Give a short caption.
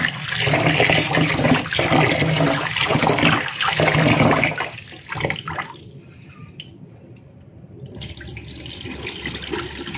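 Tap water running into a steel pot of rice while a hand rubs and swishes the grains, with a rhythmic swishing in the flow.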